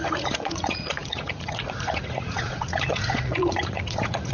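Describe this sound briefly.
A dog lapping water: a rapid, irregular run of wet clicks and small splashes from its tongue scooping the liquid.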